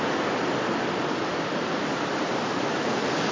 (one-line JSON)
{"title": "Boneyard Beach (Bulls Island), Lighthouse Rd, Awendaw, SC, USA - Boneyard Beach (Bull Island)", "date": "2018-09-21 13:30:00", "description": "Recording of Boneyard Beach on Bull Island near Charleston, SC. I used a pair of omni Uši Pro microphones running through a Zoom H5.", "latitude": "32.91", "longitude": "-79.58", "altitude": "2", "timezone": "America/New_York"}